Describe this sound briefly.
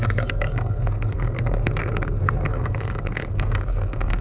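Wind buffeting the microphone of a mountain biker's action camera while riding on a paved road: a loud, steady rush heavy in the bass, with tyre noise and many short clicks and rattles from the bike.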